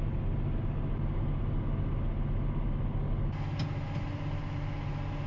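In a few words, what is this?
tractor engine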